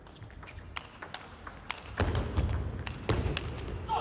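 Table tennis rally: the ball clicks off bats and table in quick succession, about three or four hits a second. From about halfway through, heavier low thuds come in under the clicks.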